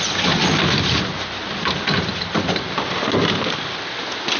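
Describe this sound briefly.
Helinox camping cot being unpacked and assembled: nylon fabric rustling, with an irregular series of sharp clicks and knocks as the aluminium pole sections and legs are fitted together.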